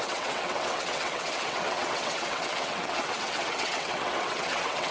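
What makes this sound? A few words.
passenger train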